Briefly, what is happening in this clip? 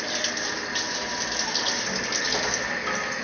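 Handheld shower head spraying water onto a wire birdcage and tiled floor: a steady hiss of spray with splashing.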